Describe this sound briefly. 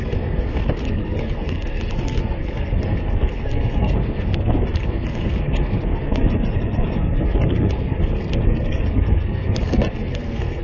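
Steady rushing and buffeting of wind on a handlebar-mounted camera's microphone on a road bicycle being ridden hard, with the rumble of tyres on asphalt beneath.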